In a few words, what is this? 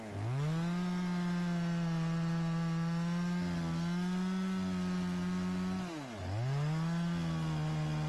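chainsaw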